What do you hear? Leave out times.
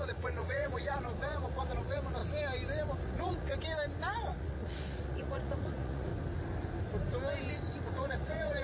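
Steady low drone of a car's engine and tyres heard from inside the cabin while driving at highway speed.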